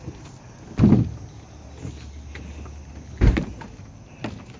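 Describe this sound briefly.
Wooden knocks and clunks as a Douglas fir board is handled and set onto a boat's keelson.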